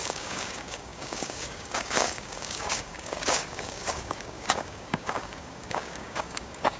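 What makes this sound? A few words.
footsteps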